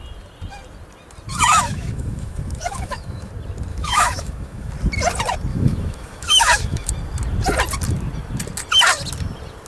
Swing Sound
Swinging on a park swing in the outdoors.
Outdoors, Park-swing, Squeak, Swing